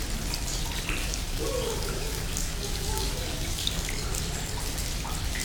Gmina Kętrzyn, Poland, rain in Wolf's Lair
evening visit to Hitler's bunkers in Poland. mild rain, the leaking roof...not so many tourists...
Czerniki, Warmian-Masurian Voivodeship, Poland, 11 August 2014, ~20:00